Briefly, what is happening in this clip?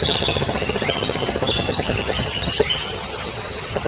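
A mix of wild songbirds singing and calling in a forest, with many short high chirps and trills coming one after another, over a faint steady background noise.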